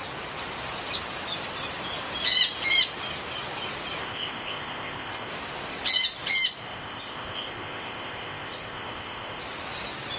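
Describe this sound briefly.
Indian ringneck parakeets giving about seven short, loud screeches, some in quick pairs, with softer chatter between them. Steady rain hisses underneath.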